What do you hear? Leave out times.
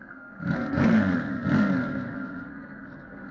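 Motorcycle engine idling steadily while stopped, as vehicles pass close by on the road.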